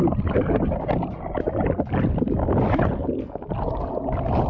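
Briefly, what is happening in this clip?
Churning, bubbling water heard by a submerged action camera: loud, dull turbulence with irregular surges of bubbles and water rushing past the camera housing.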